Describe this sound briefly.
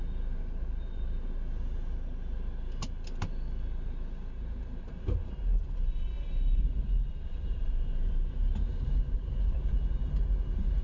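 Sedan car running at low speed, a steady low rumble of engine and road.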